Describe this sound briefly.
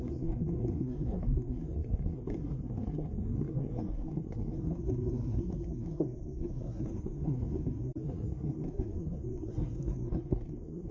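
Mountain bike being ridden fast along a dirt trail: a steady low rumble from the tyres and the air rushing over the microphone, with frequent small rattles and clicks from the bike over the rough ground.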